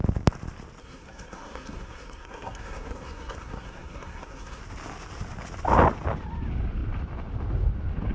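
Kona Process 134 DL mountain bike riding down a snowy trail: tyres rumbling over snow and dirt, with a few sharp knocks of the bike rattling at the start. Wind buffets the camera microphone, building toward the end, with a brief louder noise about six seconds in.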